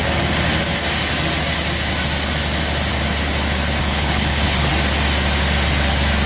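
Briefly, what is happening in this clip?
Sawmill band saw running steadily with a low motor drone while its blade saws through a large log.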